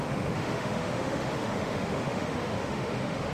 Netherlands, Ameland - Ameland Beach (paal 22)
calm sea, no wind